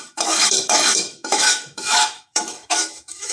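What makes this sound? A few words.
spatula on pan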